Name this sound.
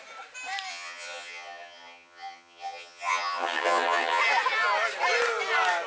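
children's voices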